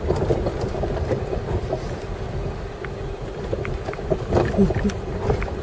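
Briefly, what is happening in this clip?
Jeep driving slowly over a rough, bumpy dirt track: a steady engine drone and low road rumble, with frequent short knocks and rattles as the wheels hit bumps.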